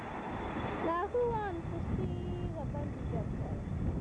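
People's voices with no clear words, loudest about a second in, over a steady low rumble.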